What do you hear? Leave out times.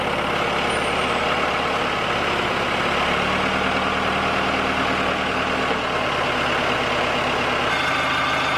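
SkyTrak 8042 telehandler's diesel engine running steadily while its boom lowers a bundle of metal roof sheets.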